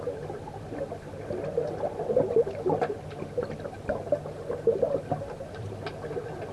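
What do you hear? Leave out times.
Underwater hockey play heard through an underwater microphone: a steady muffled wash of water with frequent short clicks and knocks.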